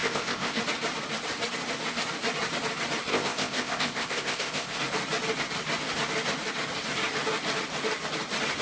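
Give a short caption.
Slat mill dog treadmill clattering steadily as a Staffordshire Bull Terrier runs on it: a fast, continuous rattle of the slats rolling over, with the dog's paws striking them.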